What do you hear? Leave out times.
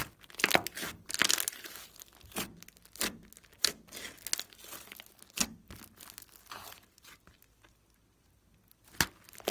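Slime being squeezed, poked and stretched by hand, giving irregular sticky clicks and crackles in bursts.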